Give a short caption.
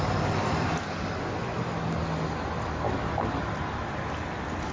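Street traffic.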